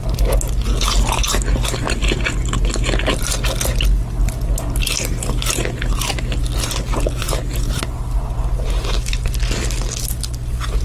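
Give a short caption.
Close-miked eating: black spicy instant noodles being sucked up and chewed.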